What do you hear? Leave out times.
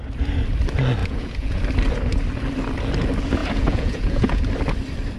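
Mountain bike riding fast down a rough, rocky downhill trail: wind rushing over the microphone, tyres on loose stones and the bike rattling and knocking over the bumps.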